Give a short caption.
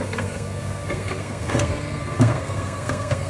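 Komatsu hydraulic excavator's diesel engine running steadily with a higher whine over it, while the bucket pushes over trees and brush, giving irregular cracks and knocks.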